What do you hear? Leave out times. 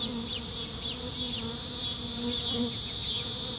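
Evening chorus of singing insects.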